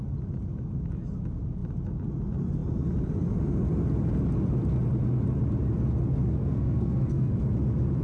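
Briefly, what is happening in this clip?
Airbus A340-300's four CFM56-5C jet engines at takeoff power, heard from inside the economy cabin.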